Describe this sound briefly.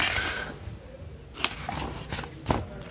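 Pages of a thick paperback book being turned by hand: faint paper rustling with several short, soft flicks.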